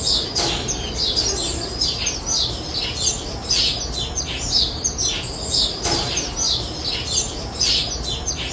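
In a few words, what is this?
bird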